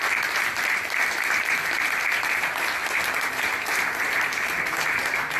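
An audience applauding, fading away near the end.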